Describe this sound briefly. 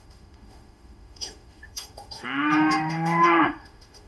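Cattle mooing.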